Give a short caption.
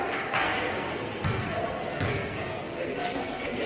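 Gym sound of a youth basketball game: a basketball bouncing on the hardwood court amid the chatter and calls of players and spectators, all echoing in the large hall.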